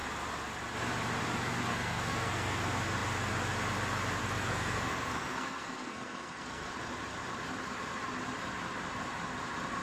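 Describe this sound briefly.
Ford 4610 tractor's three-cylinder diesel engine running.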